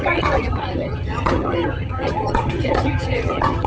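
Pickleball paddles striking a hollow plastic ball during a rally: about five sharp, hollow pops at irregular spacing. Faint voices sound underneath.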